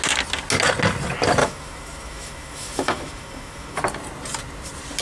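Hard plastic toy vehicle and a steel ruler being handled and set down on a cutting mat: a quick cluster of light clicks and knocks in the first second and a half, then a few faint ticks.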